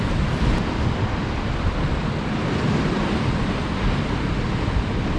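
Sea swell washing against the rocks, mixed with steady wind buffeting the microphone.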